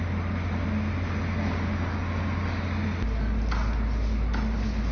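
Steady low machine drone with a constant hum, like a motor running nearby. Over it, a few short scraping strokes of a knife on the fish come about three and a half to four and a half seconds in.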